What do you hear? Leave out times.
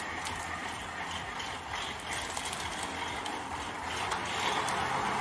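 Loaded KAMAZ logging truck moving over a rough sandy track, its body and log load rattling and clanking, growing steadily louder as it comes closer.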